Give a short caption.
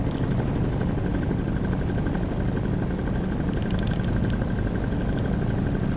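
A small engine droning steadily in flight, over a steady rush of noise.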